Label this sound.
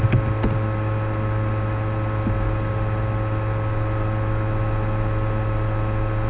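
computer keyboard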